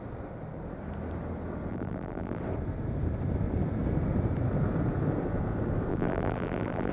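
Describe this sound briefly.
Motorcycle engine accelerating.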